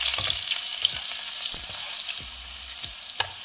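Ginger-garlic paste frying in hot mustard oil in a steel kadhai, sizzling steadily and loudest at first, while a slotted spoon stirs it, clicking and scraping against the pan now and then.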